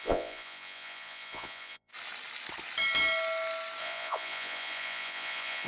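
Hot oil sizzling steadily as whole catfish deep-fry in a wok. About three seconds in, a bright metallic ding rings for about a second and fades.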